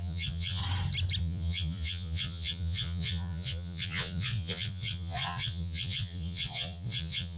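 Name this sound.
bird chicks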